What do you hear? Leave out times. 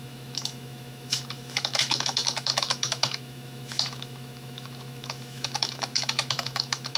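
Typing on a computer keyboard: two quick runs of keystrokes, with single key presses scattered between them.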